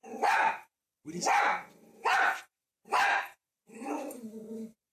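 Chihuahua barking four times in short, sharp yaps, then giving a longer, lower growl about four seconds in. It is a small dog's scared barking at a stuffed toy horse.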